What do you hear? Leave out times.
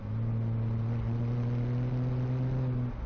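A 1965 Chevrolet Corvair's rear-mounted, air-cooled flat-six engine running while the car is driven along a winding road, mixed with continuous road and wind noise, picked up by a microphone outside the car.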